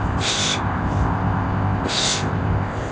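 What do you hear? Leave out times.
A person doing prone starfish exercise reps.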